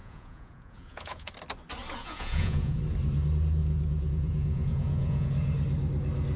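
Chevy Silverado pickup engine starting: a few clicks, a short crank, and the engine catches about two and a half seconds in, then idles steadily.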